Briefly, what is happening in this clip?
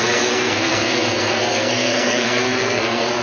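Several Grand Prix racing motorcycles at full throttle, their overlapping engine notes rising in pitch again and again as they shift up through the gears.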